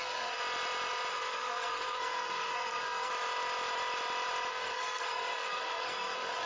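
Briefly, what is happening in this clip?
Down-collecting suction machine's blower motor running steadily with a whine, drawing loose down out of an opened jacket through a flexible hose.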